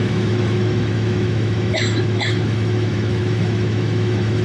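Steady low drone of a Boeing 767-300ER's jet engines and cabin, heard from inside the cabin while taxiing. Two short, sharp sounds about half a second apart break in about two seconds in.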